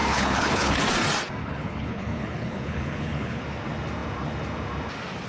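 BMW sedan driven at speed onto the jump ramps: loud engine and tyre noise for about a second and a half, cutting off suddenly to a lower steady rush while the car is in the air. A sharp loud hit comes right at the end.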